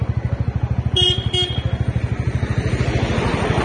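A road vehicle's engine running with a steady, rapid low pulse while on the move. Two short horn toots sound about a second in, and a rushing noise swells near the end.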